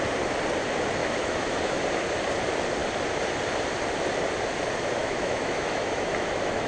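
Steady rushing noise of a mountain bike rolling down a dirt singletrack: wind over the bike-mounted camera's microphone and the tyres on the trail.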